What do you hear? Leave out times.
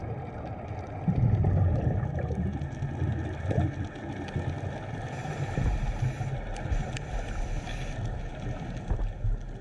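Scuba diver's regulator breathing heard underwater through a camera's waterproof housing.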